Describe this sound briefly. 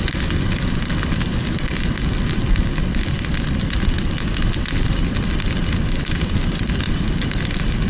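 Bonfire crackling and popping: irregular sharp snaps over a steady low rumble of burning.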